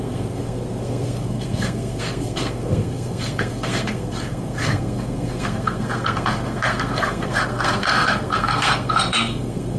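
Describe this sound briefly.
Handling of an air-powered sealant gun.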